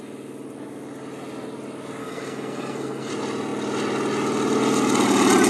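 Propeller engine of a crop-spraying airplane passing by, growing steadily louder, loudest about five and a half seconds in, then starting to fade.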